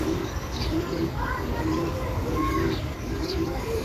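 Pigeons cooing, a run of repeated low coos, with a few higher bird chirps over them.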